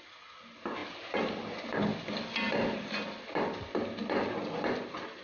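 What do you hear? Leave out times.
A spoon stirring and scraping thick jackfruit paste as it fries in ghee in a pan, over a low sizzle.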